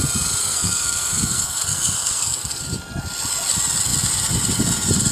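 Insects give a steady high buzz, with a thin steady tone under it. Irregular low rumbling comes and goes, typical of wind on the microphone.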